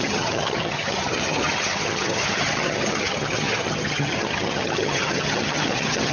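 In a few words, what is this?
water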